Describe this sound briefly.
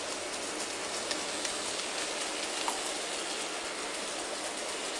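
N gauge model trains running on the layout's track: a steady, hiss-like rattle of small wheels and motors.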